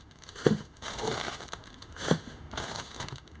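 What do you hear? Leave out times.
Packaging being handled, crinkling and crackling in irregular rustles and clicks.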